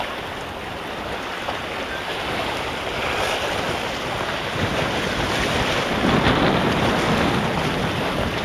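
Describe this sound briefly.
Sea surf washing and breaking against the rocks of a breakwater, with wind buffeting the microphone.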